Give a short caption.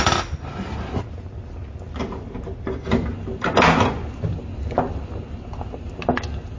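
Cookware and utensils clinking and knocking now and then, a few of the clinks with a short metallic ring.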